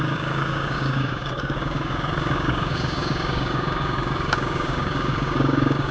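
KTM 350 EXC-F dirt bike's single-cylinder four-stroke engine running steadily on light throttle, with a short burst of throttle about five and a half seconds in.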